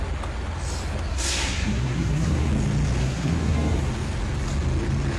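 Heavy vehicle engine running low and steady, with a short air-brake hiss about one and a half seconds in.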